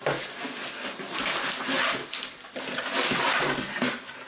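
Cardboard chainsaw box being handled and opened, rustling and scraping as the saw is pulled out of its packaging, with a sharp knock about a quarter second in and another about four seconds in.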